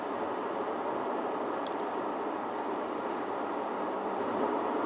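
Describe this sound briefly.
Steady road and tyre noise with engine hum inside a car cabin cruising at motorway speed.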